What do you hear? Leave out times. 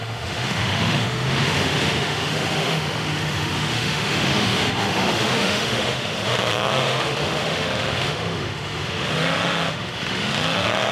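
Several full-size demolition derby cars' engines revving hard as the cars drive and ram one another.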